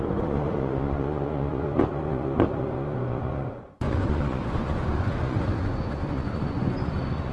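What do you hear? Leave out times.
Motorcycle engine running steadily.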